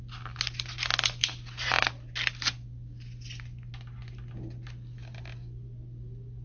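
Pages of a hardcover picture book being turned: a cluster of paper rustles and crinkles from about a half to two and a half seconds in, then a few fainter rustles a couple of seconds later, over a steady low hum.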